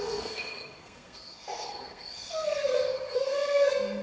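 German Shepherd puppy whining in long, high-pitched whines: one trailing off about half a second in, then another starting a little before two seconds in and running on with small rises and falls in pitch. The whining comes while the puppy noses at a treat held back in the trainer's closed hand.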